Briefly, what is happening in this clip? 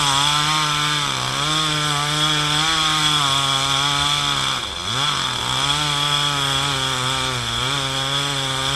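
Chainsaw revving up and running at high speed while cutting a felled tree trunk into logs.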